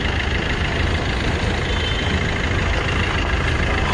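Suzuki S-Cross engine idling steadily, a low, even rumble.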